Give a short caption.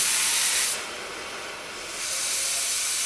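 Oxy-acetylene cutting torch flame hissing loudly as its gas valves are opened and adjusted, to tune the flame until the acetylene feather is gone.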